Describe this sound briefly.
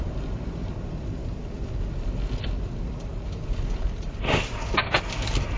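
Steady low rumble of a car driving on a slushy snow-covered road, heard from inside the cabin.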